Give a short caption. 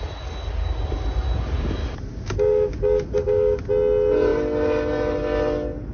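Diesel freight locomotives in passing.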